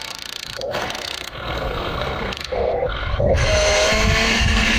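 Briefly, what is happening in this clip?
RC excavator's electric motors whining in short stop-start bursts as the bucket digs, each pitch sliding up or down, with sharp clicks between.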